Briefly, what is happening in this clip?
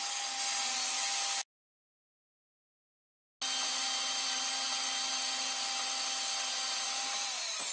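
Milwaukee portable band saw cutting through a mounting ear on a Ford 8.8 IRS differential housing: a loud, steady motor whine with a high, constant tone.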